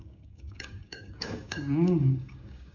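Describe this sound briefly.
Metal forks clinking and scraping against ceramic plates of noodles.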